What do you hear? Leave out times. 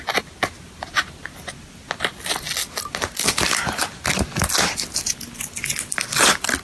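Shiny foil wrapping being crinkled and torn off a small box by hand.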